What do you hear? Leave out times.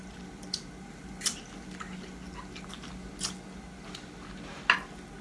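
Close-up mouth sounds of chewing and biting soft, ripe baby mango flesh, with scattered short wet clicks and smacks.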